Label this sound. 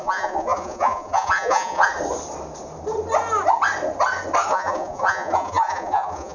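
dog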